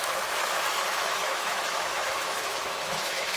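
Pumpkin cubes frying in hot oil in a frying pan: a steady sizzle, easing slightly, as spoonfuls of soy sauce go in.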